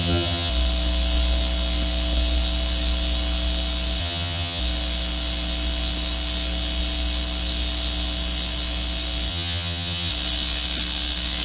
Recording using coil pick-up microphone of short walk under power line. Sound increases directly under the powerline and again near the bridge over floodgate.
6 December 2020, ~16:00